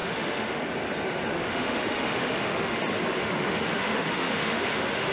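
EN57 electric multiple unit rolling past along the platform, a steady rumble of wheels and running gear that is loudest in the middle and starts to fade near the end as the last car goes by.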